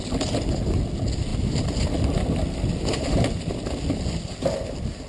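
Mountain bike riding fast down a rough, rocky dirt trail: tyres rumbling over dirt, leaves and rocks, the bike rattling with sharp knocks, and wind buffeting the microphone. It gets quieter for the last second or so.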